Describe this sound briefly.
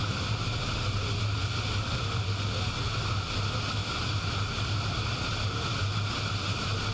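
Car driving at steady speed on a paved road: a constant drone of tyre and road noise with a low engine hum, unchanging throughout.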